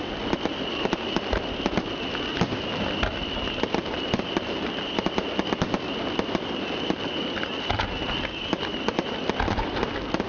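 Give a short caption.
Aerial fireworks display: shells bursting in a dense, continuous barrage of sharp bangs and crackling, with a steady high-pitched hiss underneath.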